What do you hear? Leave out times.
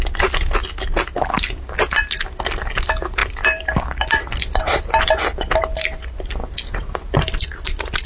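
Close-miked eating: rapid, wet chewing and crunching clicks of a mouthful of rice taken from a spoon, going on without a break.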